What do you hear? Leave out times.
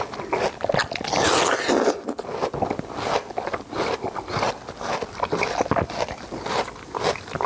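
Close-miked biting and chewing of crunchy watermelon flesh: a dense run of crunches.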